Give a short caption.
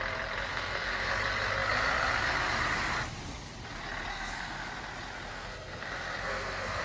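Scania 164 480's V8 diesel engine running as the tractor unit drives around, its sound dropping off abruptly a few times. It grows fainter as the truck pulls away and louder again as it comes back.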